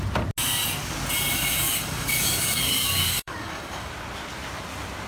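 Two cleaver chops on a wooden chopping block, then a loud steady hiss with faint high ringing tones for about three seconds, cutting off abruptly into quieter steady background noise.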